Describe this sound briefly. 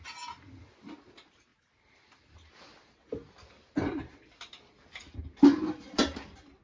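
Dishes and utensils clinking and knocking at irregular intervals, some strikes ringing briefly.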